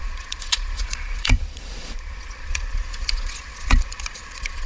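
Tree climber's gear and branches moving: light clicks and rattles, with two sharp knocks about a second and a half and four seconds in, over a steady low rumble and a faint steady whine.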